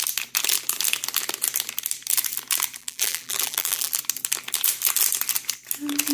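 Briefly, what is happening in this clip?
Crinkly toy packaging wrapper being handled and opened by hand: a dense, uneven run of crinkles and crackles.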